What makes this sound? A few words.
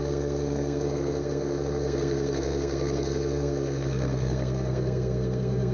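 car engine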